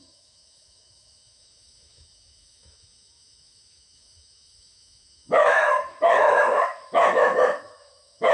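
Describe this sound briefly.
A young Jindo-mix dog barks in three bouts.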